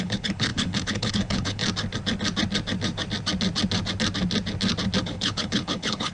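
Small multitool file rasping across the cut end of an LMR400 coax cable in rapid, even back-and-forth strokes, squaring the end before an N-type connector goes on. The filing stops about six seconds in.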